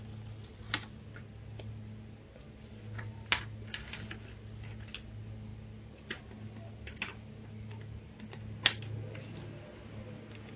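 Scissors snipping paper: a few separate sharp snips, with a quick run of small cuts about three and a half seconds in, over a faint steady low hum. A single sharp click near the end is the loudest sound.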